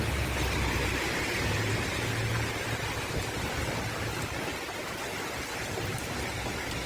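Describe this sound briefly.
Heavy rain falling steadily, hissing on the street, pavement and trees.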